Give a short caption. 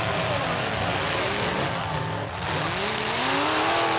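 Several demolition derby cars' engines revving hard, their pitch repeatedly rising and falling over a loud, continuous wash of engine noise.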